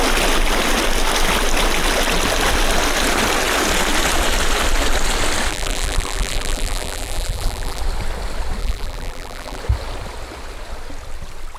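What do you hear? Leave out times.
Shallow creek running over stones.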